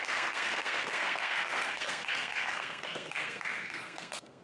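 Spectators applauding at the end of a table tennis rally: dense clapping that cuts off abruptly near the end.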